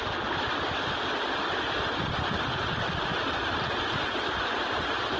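Shallow river running over shingle: a steady rushing of water.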